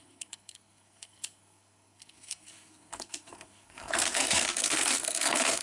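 A few faint clicks of a diecast toy car being handled. From about three and a half seconds in, a loud, dense crackling rattle of a thin plastic blister tray as a 1:64 diecast car is pried out of its well.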